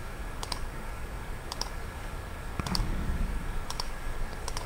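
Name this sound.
computer mouse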